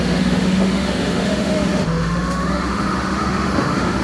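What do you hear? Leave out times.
Steady engine-like running sound.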